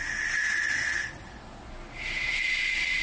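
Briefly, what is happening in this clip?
Pan pipes blown slowly, one breathy note at a time.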